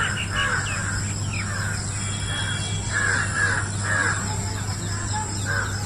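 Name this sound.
bird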